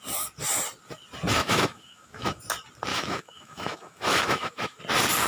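Irregular short breathy puffs and snuffles close to the microphone, with a longer stretch of breathy noise near the end.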